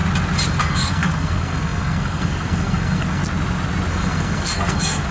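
Kubota DC93 combine harvester's diesel engine running at a steady, even pitch. A few short scuffing sounds come over it about half a second in and again near the end.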